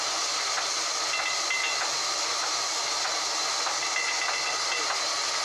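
Sawmill vertical band saw cutting lengthwise through a log: a loud, steady hiss that does not let up.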